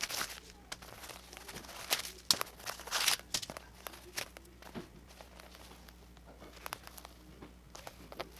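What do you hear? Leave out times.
Tissue paper crinkling and rustling in short bursts as the stuffing paper is pulled out of a leather handbag.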